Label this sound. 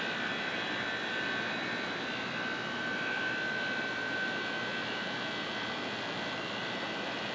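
electrical equipment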